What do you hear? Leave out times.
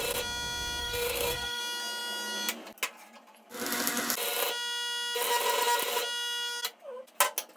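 Electric arc welding on steel flat bar.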